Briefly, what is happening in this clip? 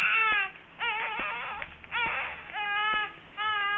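A baby crying: a run of short cries one after another, each bending up and down in pitch.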